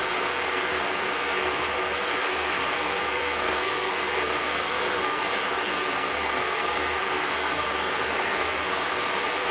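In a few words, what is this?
lathe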